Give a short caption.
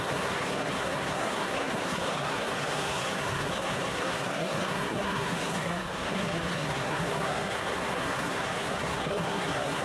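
Heavy diesel truck engines running steadily at low revs as a tractor unit creeps slowly forward.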